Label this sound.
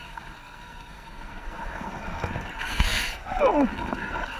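scuba bubbles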